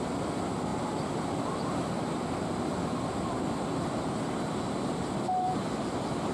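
Steady hum of city street traffic, with no single vehicle standing out. About five and a half seconds in, a brief high single-pitched beep sounds once.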